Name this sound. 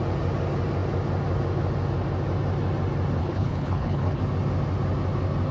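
locomotive engine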